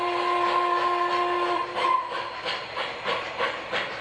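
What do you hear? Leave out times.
Model Norfolk & Western steam locomotive's sound-system steam whistle.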